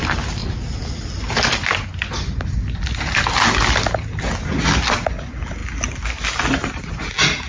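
Footsteps crunching and scuffing over broken plaster and debris on a floor, in a few irregular bursts.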